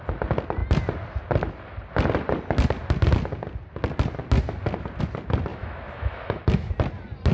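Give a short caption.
Fireworks display.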